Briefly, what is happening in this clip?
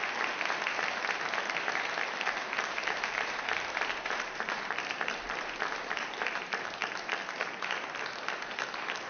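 The last cello-and-piano notes die away into a short near silence.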